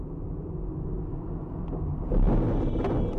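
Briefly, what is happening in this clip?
Steady engine and tyre rumble of a car driving in city traffic, heard from inside the cabin.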